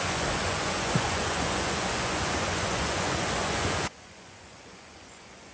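Steady rush of running stream water, cut off abruptly about four seconds in, leaving only a faint hiss.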